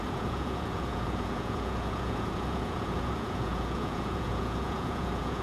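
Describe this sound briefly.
Steady low hum of a nearby vehicle engine idling, with a few brief clicks.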